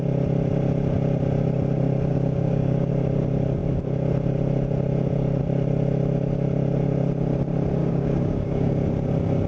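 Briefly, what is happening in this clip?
Kawasaki Ninja 650R's parallel-twin engine running at a steady cruise, its pitch shifting only slightly.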